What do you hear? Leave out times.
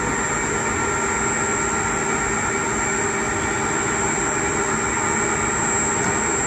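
Steady machinery hum made of several constant tones.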